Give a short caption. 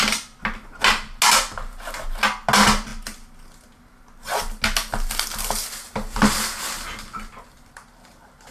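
Shrink-wrap being slit with a knife and torn off an Upper Deck The Cup hockey card box, with crinkling plastic and a run of clicks and knocks as the box is handled and opened on a glass counter.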